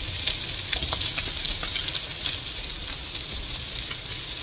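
Onions and brinjal frying in oil in a wok: a soft, steady sizzle with scattered small crackles.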